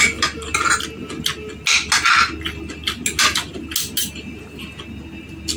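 Metal spoon and fork clinking and scraping against a plate of rice: a quick run of sharp clinks with one longer scrape about one and a half seconds in, then only a stray click or two.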